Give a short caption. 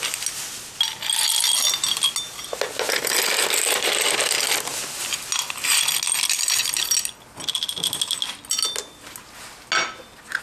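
Small hard candies clattering and clinking against each other in several dense rattling runs.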